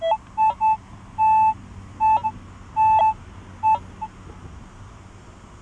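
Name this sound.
metal detector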